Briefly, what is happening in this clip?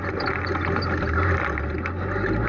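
Polaris RZR side-by-side's engine running at low trail speed over rough ground, with frequent rattles and knocks from the vehicle jolting over rocks.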